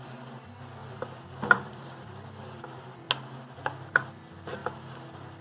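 Wooden spoon stirring diced vegetables in an enameled cast-iron Dutch oven, knocking sharply against the pot about five times in the second half, over a soft sizzle of the vegetables sautéing in grease.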